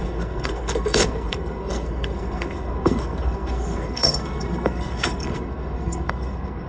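Metal parts of a Cison V8 engine model kit being handled and lifted out of foam packing: scattered light clicks and taps of metal on metal, the sharpest about four seconds in, over a low steady hum.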